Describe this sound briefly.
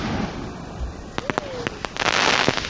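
Aerial firework shells bursting overhead.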